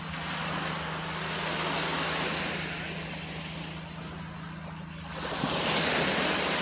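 Small sea waves breaking and washing up a sandy beach, the surf swelling and fading twice, louder the second time near the end, over a steady low hum.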